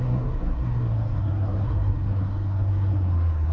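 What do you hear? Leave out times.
Flat-four engine of a BRZ/FR-S/86 sports coupe with a manual gearbox, heard from inside the cabin.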